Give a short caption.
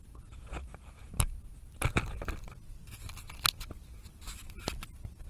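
Handling noise.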